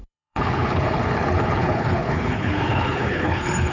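After a brief dropout to silence near the start, steady street noise from a procession: motor vehicles and motorcycles running, with indistinct voices of the crowd.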